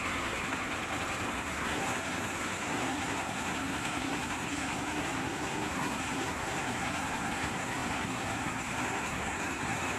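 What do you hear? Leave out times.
Vehicle-mounted rice mill running steadily under load: the drive engine's hum with a dense, even rushing noise of grain going through the mill.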